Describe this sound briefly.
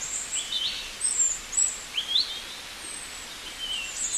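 Several wild birds singing and calling over one another: a steady stream of high chirps, trills and short gliding whistles over a soft background hiss.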